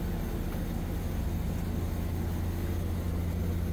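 A steady low hum with a faint even noise over it, unchanging throughout.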